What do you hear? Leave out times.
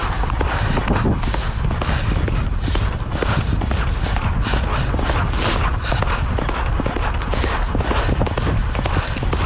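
Horse cantering on a grass track: a steady run of hoofbeats over a low rumble, heard from the saddle.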